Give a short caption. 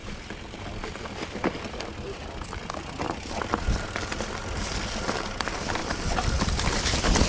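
Mountain bike riding along a trail: tyres rolling over dry leaves and small rocks, the bike rattling and clicking over bumps, with wind rushing over the microphone.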